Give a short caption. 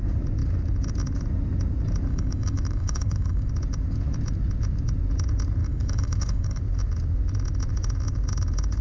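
Cabin sound of an Airbus A320neo's CFM LEAP-1A engines spooling up to takeoff thrust.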